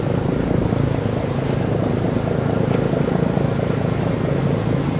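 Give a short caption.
Boat engine running steadily as a low hum, with wind and water noise.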